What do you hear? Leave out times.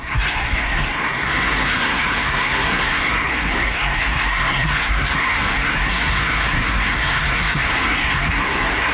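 Wind buffeting a GoPro action camera's microphone during a fast ski descent, a low rumble under the rushing hiss of skis running over packed snow. It grows louder.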